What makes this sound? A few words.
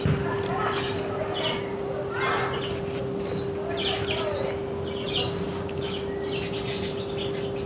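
bird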